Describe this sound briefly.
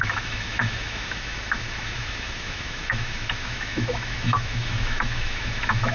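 Small waves lapping and slapping against the hull of an aluminium boat drifting with its outboard motor stopped: frequent, irregular small splashes and knocks over a low rumble.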